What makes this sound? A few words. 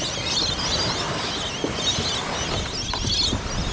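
wind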